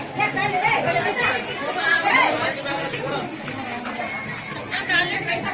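Several women's voices talking over one another in lively chatter.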